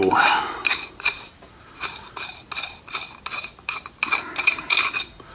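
Threaded metal end cap of a MAC 9mm suppressor tube being unscrewed by hand: a run of short, scraping rasps of thread grinding on thread, about two a second, one with each twist.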